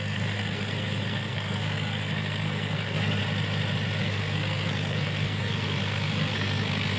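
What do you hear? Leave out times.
Mahindra Yuvo Tech+ 585 DI tractor's diesel engine running steadily under load while it pulls a rotavator through the soil.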